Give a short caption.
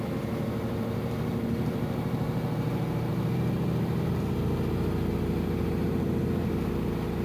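MAN NL223 city bus's diesel engine idling steadily at a standstill.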